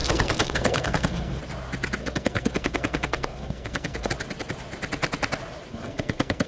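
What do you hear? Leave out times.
A felting needle stabbing rapidly into a ball of wool over a burlap-covered felting pad.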